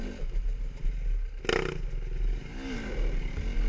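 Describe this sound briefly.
Sherco SE-R 250 two-stroke enduro bike's engine revving up and down as it is ridden over rough trail, with wind rumble on the helmet microphone. Several sharp knocks and clatters from the bike over rough ground.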